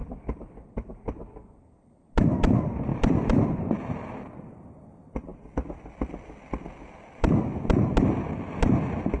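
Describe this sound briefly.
A 3-inch, 88-shot firework cake firing.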